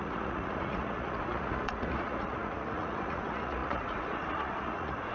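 Steady road and engine noise of a car driving on a slushy winter road, heard from inside the car through a dashcam. A sharp click about one and a half seconds in and a fainter one about two seconds later.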